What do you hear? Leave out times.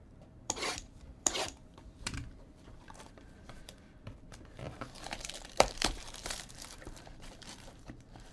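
Plastic shrink wrap being torn and crumpled off a cardboard trading-card box, in irregular crackling rustles.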